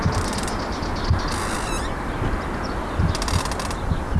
Barrio Plateria, Monteagudo, Murcia, España - Biofonía
Ciprés crujiendo al mecer del viento, una suerte de chicharra simulada.
Grabado con Zoom H3VR.
Cypress cracking in the swaying of the wind, a kind of simulated cicada.
Recorded with Zoom H3VR.
14 April 2021, 11:51